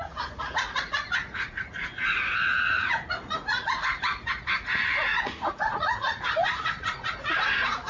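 Chickens clucking and squawking, with many short knocks and scuffles in between.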